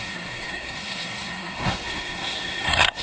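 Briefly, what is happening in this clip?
Underwater rushing noise in irregular bursts with sharp knocks.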